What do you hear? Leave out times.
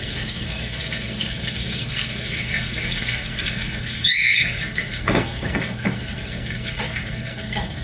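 Pot simmering on the stove, a steady faint bubbling hiss.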